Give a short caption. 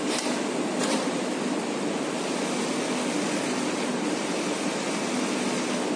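JOOKE automatic template sewing machine running through a polo placket cycle: a steady hissing machine hum with a few sharp clicks.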